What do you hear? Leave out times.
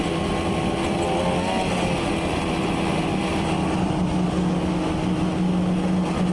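Ski-Doo two-stroke E-TEC snowmobile engine running at trail speed, with wind on the microphone.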